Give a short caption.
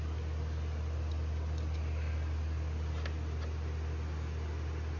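Loud steady low hum of a running machine, unchanging.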